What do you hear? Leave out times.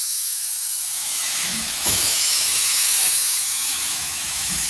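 Steam locomotive blowing off steam with a loud, steady hiss, its safety valves lifting.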